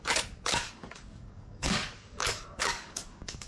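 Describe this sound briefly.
Lever-action airsoft rifle being cycled and fired over and over.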